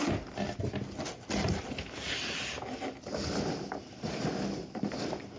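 Hands rummaging through a cardboard box full of foam packing peanuts, a dry rustling and shuffling. There is a sharp knock just after the start and a duller thud about one and a half seconds in.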